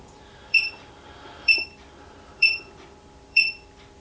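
Egg incubator's temperature alarm beeping: a short, high-pitched beep about once a second, four times. It sounds because the temperature inside has dropped below the alarm setting after the door was opened.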